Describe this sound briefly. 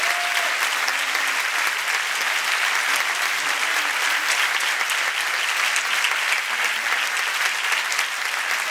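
A large audience applauding steadily and at length, with a few brief calls rising above the clapping.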